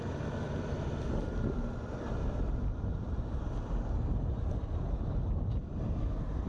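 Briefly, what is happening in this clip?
Wind buffeting the microphone on a moving Honda XR 250 Tornado, over the bike's single-cylinder four-stroke engine running at cruising speed.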